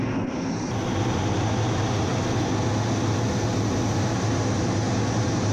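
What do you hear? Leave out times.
Steady drone of an A-10C Thunderbolt II in flight heard from inside the cockpit, a mix of its TF34 turbofan engines and rushing air.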